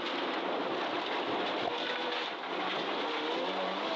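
Subaru Impreza N14 rally car at speed on a gravel stage, heard from inside the cabin. Its turbocharged flat-four engine runs under load beneath a dense, steady rush of tyre and gravel noise, with the engine note climbing near the end.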